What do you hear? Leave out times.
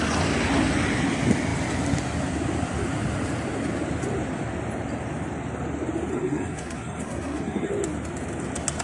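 A large flock of feral pigeons feeding, with low, wavering coos overlapping again and again, and scattered short clicks.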